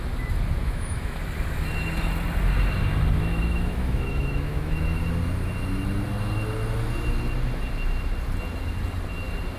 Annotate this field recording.
walking in the Street, Sony PCM D50 + Soundman OKM II